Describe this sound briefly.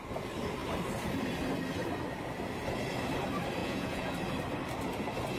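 Passenger train coaches passing at very close range: steady noise of wheels and bogies running on the rails.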